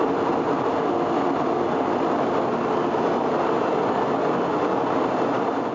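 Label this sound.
machinery noise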